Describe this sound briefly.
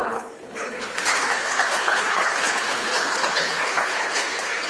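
A few voices.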